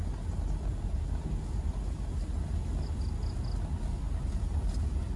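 Steady low rumble of a car driving on a paved road, heard from inside the cabin: engine, tyre and wind noise. A few faint high chirps come about three seconds in.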